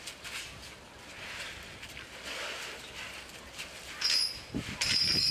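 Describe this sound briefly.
Asian elephants shuffling close by.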